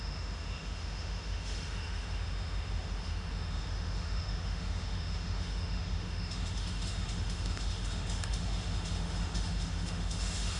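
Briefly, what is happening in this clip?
Norfolk Southern diesel locomotive approaching slowly with a steady low engine rumble, pulling covered grain hopper cars.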